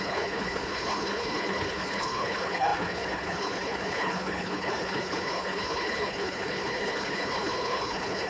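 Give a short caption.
Breville Smart Grinder's conical burr grinder motor running steadily as it grinds coffee beans into a portafilter.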